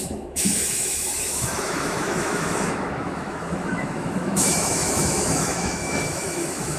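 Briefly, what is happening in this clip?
Inside a moving electric bus: steady road rumble.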